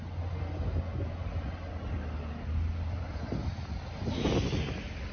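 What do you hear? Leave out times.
Wind rumbling on a phone microphone over street traffic during a snowstorm.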